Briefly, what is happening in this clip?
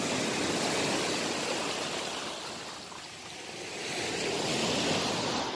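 Small waves breaking and washing up a sandy beach in foamy surf.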